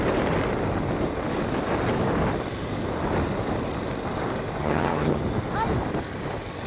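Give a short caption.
Trasher 520 quad bike's engine running under way, mixed with wind buffeting the microphone.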